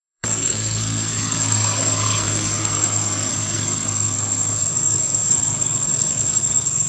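Outdoor ambience after half a second of silence: a steady high insect drone over a low, even hum like distant engines.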